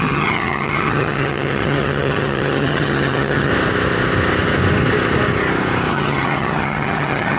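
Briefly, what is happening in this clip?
A steady engine drone made of several low tones.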